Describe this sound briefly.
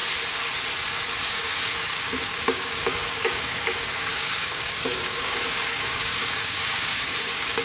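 Tomato sauce sizzling steadily in a nonstick wok on high heat while a wooden spatula stirs tomato paste through it.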